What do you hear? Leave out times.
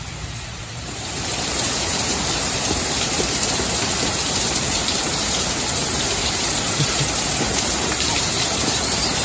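Steady rain falling.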